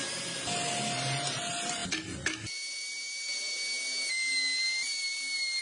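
A steady hiss with a couple of sharp clicks. About two and a half seconds in it gives way to a compact trim router running, a high steady whine that shifts slightly in pitch as it cuts slots into a wooden board.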